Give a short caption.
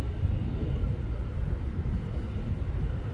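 Low rumble of a distant fighter jet's engine, slowly fading.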